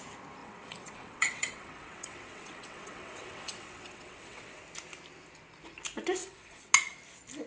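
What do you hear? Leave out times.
A spoon clinking against a plate a few scattered times while eating.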